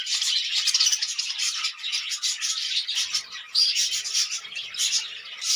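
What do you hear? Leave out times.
A flock of budgerigars chattering and chirping without a break, many small calls overlapping.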